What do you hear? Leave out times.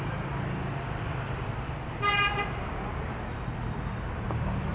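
Steady rumble of street traffic.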